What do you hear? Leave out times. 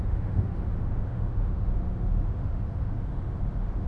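Steady outdoor rumble of wind on the camera microphone mixed with distant road traffic.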